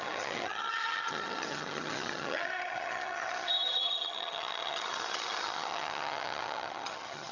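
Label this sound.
football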